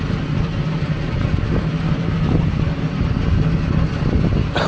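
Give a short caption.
Motor yacht's engines running steadily at low speed, a constant low hum under a rush of wind and water.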